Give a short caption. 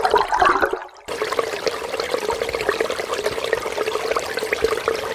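Liquid pouring into a tank.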